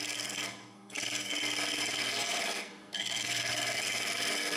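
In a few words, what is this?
wood lathe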